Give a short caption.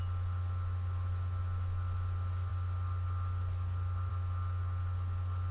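Steady low electrical hum, with fainter high-pitched tones held above it.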